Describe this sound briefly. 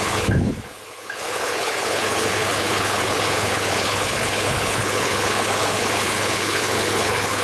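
Handheld hair dryer running: a steady rush of air over a low motor hum.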